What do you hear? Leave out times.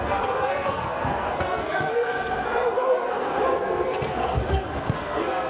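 Sports hall crowd noise with voices and cheering, broken by several sharp smacks of a volleyball being hit.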